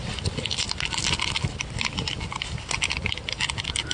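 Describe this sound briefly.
Gear being handled.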